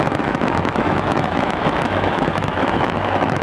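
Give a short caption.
Dense fireworks barrage, with many bangs and crackles running together into a continuous, unbroken din.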